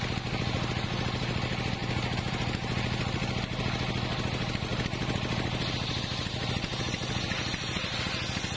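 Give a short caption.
Home-built circular sawmill running steadily, its large blade ripping a coconut-palm log lengthwise into a beam.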